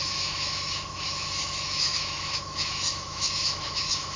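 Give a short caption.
A 0.3 mm airbrush spraying undiluted black primer: a steady hiss of air and paint that flickers as the trigger is worked, over a low hum.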